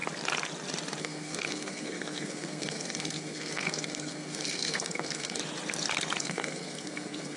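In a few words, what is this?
bird bathing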